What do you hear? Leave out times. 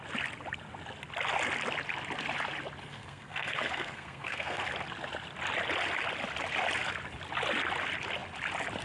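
Shallow water sloshing and splashing as people wade and drag a fishing net through it, in irregular swishes.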